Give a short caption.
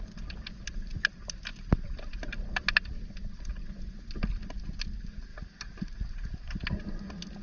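Underwater sound from a camera held below the surface: a muffled, rumbling wash of seawater with many sharp crackling clicks throughout.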